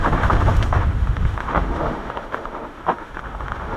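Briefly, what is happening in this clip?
Mountain bike rolling fast down a rough dirt and leaf-covered singletrack.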